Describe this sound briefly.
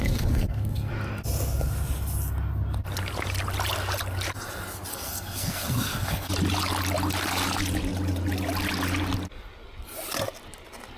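River water splashing and sloshing as a small camp pan is dipped, rinsed and scrubbed by hand at the water's edge, with scraping against the pan.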